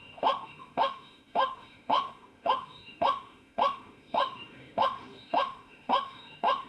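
White-breasted waterhen (dahuk) calling: a loud, monotonous single-note call repeated steadily, about two a second.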